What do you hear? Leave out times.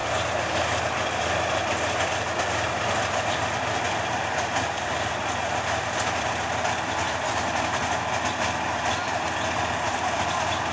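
Tracked fire-brigade recovery vehicle running steadily and loudly, its engine and clattering tracks heard as it crawls slowly across the mud.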